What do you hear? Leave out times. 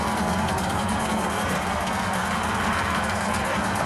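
Car engines running at idle as they creep past.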